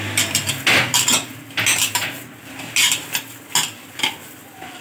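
Hands squeezing and mixing mashed potato filling in a bowl, with about five sharp clinks against the bowl, likely from bangles or rings.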